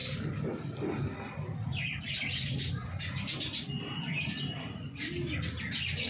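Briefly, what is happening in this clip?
Birds chirping.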